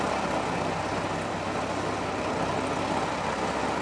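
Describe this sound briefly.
Lockheed C-130H Hercules' four Allison T56 turboprop engines running as the aircraft taxis: a steady propeller and turbine drone.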